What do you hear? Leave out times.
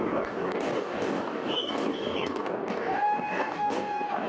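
Many fireworks bursting and crackling without a break, a dense run of bangs and pops, with people's voices crying out now and then over them.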